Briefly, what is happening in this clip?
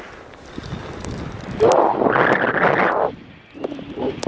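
Skiing or snowboarding down through deep powder snow.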